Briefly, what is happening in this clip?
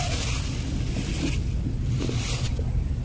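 River water splashing and sloshing around a wading man's body and arms as he gropes underwater by hand, in two spells.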